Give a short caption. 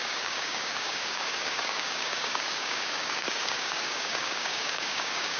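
Steady rain: an even hiss with many small scattered drop ticks.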